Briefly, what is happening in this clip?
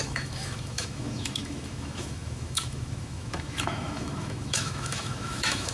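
Crab shells being cracked and picked apart and a spoon clinking against a metal bowl during eating: scattered sharp clicks and clinks.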